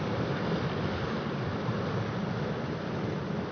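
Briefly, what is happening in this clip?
Ocean surf washing onto the shore, an even, steady rushing with no single crash standing out.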